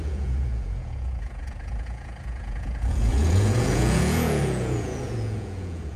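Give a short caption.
Mercedes OM617 five-cylinder turbodiesel idling.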